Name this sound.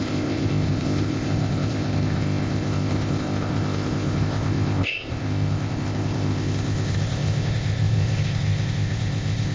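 motorcycle engine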